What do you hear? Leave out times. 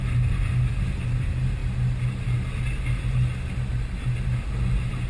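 Freight train cars rolling past: a steady low rumble of steel wheels on rail, with a hiss of higher noise over it.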